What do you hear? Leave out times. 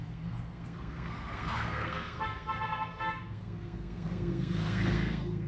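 Street traffic: motorcycle and car engines running by, swelling as vehicles pass close.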